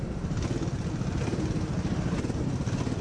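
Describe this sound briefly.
Rental go-kart engine running at speed, heard close up from the driver's seat, its note rising and dipping with the throttle.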